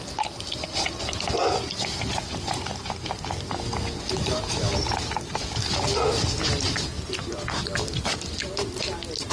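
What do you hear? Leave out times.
Pet pig eating macaroni and cheese out of a cup.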